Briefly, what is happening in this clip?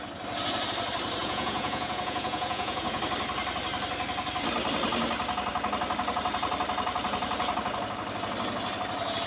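Homemade engine-driven circular saw bench running while its blade rips a teak log lengthwise into boards: steady engine running under a constant blade whine. The sound changes abruptly a few times.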